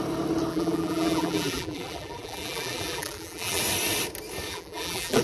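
A scale RC crawler's electric motor and gears whining steadily for about two seconds as it climbs rock, then dropping away. This is followed by scraping and rustling through dry leaves and over rock, with a louder rustle near the middle.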